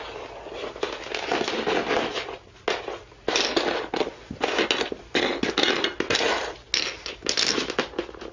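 Handling noise: small plastic toy figures and toy furniture being moved about and knocked on a wooden floor, with irregular rustles, clatters and light knocks.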